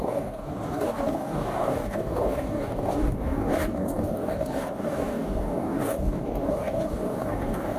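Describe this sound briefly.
Steady road and tyre noise heard from inside a moving car's cabin in freeway traffic.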